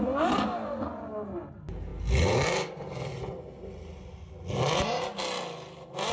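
A Ferrari FF's V12 revving as it pulls away, its pitch climbing, dipping and climbing again, then fading. About one and a half seconds in, a Ford Mustang's exhaust takes over with three short, loud revs.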